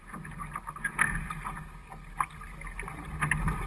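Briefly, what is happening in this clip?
Water rushing and slapping against the hull of a small sailing dinghy under way, with irregular knocks and clicks from the boat.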